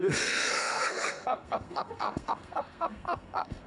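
A man's high, wheezing laugh: a long breathy hiss, then a fast run of short "ha" bursts, about seven a second.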